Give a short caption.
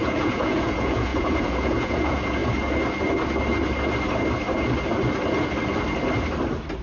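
Zanussi front-loading washing machine's drum turning through a tumble phase of the wash cycle, laundry and sudsy water sloshing inside over a steady high motor whine.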